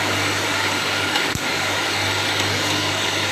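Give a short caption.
Cooling fans of rack-mounted servers running with a steady whir and a constant high tone.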